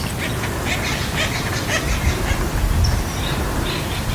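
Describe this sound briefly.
Woodpeckers giving short squawky calls and pecking at tree bark.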